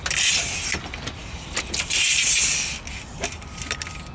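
Telescoping aluminium support leg of a Fiamma F45S awning being slid and handled. Two stretches of metallic scraping and rattling come about half a second in and around two seconds in, with a few sharp clicks between them.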